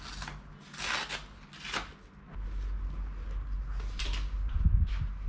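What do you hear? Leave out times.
Velcro straps of a hinged knee brace being pulled and fastened.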